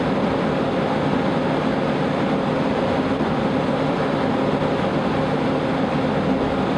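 Wind tunnel blower running for a high-wind shingle test: a loud, steady rush of air with a steady hum underneath.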